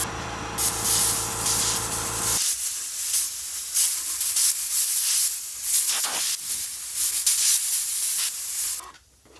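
Badger Anthem bottom-feed airbrush spraying paint in short hissing bursts of air as fur strokes are laid down. A steady low hum runs under the first couple of seconds, then stops. The spraying stops shortly before the end.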